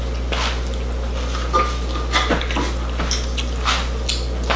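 Close-up eating sounds of children chewing and handling fast food: scattered small smacks and clicks over a steady low electrical hum. A brief faint whine comes about two seconds in.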